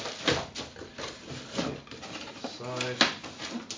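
Cellophane-wrapped parts and a cardboard box being handled: rustling with a string of light knocks and clicks. A brief murmured voice sound comes about three seconds in.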